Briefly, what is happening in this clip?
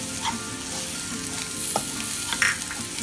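Onions, green chillies and spice powders frying in oil in a kadai, sizzling, while a slotted spatula stirs them, tapping and scraping against the pan many times. This is the masala being sautéed with coriander, chilli and turmeric powders.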